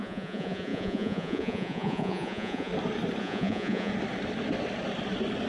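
Small mountain-stream waterfall rushing steadily into a clear pool, growing a little louder about half a second in.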